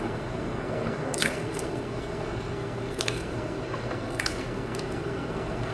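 Close-miked biting into and chewing a soft round glazed pastry, with wet mouth clicks about three times.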